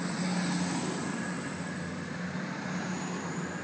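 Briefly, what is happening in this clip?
East Midlands Trains Class 222 Meridian diesel-electric multiple unit, with underfloor diesel engines, approaching and running along the platform.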